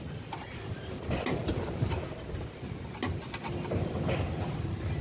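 Three sharp metallic clicks about two seconds apart, with lighter ticks between, from the crankshaft of a freshly rebuilt Suzuki Esteem 1.3-litre engine block being turned by hand, its new pistons rising and falling in the bores.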